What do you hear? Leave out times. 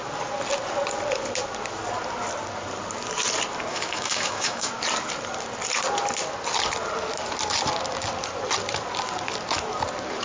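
Slime being squeezed and stretched between the hands close to the microphone, making irregular sticky clicks and crackles.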